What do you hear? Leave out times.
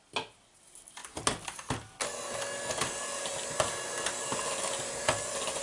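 A few knocks.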